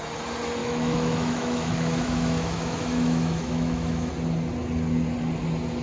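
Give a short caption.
A Class 170 Turbostar diesel multiple unit runs past close by. The underfloor diesel engines give a steady low two-note hum, over the rumble of its wheels on the rails.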